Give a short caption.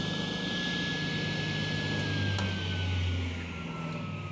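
Table saw running with a steady whine.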